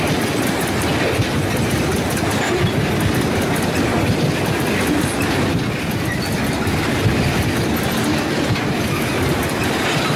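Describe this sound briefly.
Long freight train of tank wagons rolling past: a steady rumble of steel wheels on rail with the clickety-clack of wheels running over the rail joints.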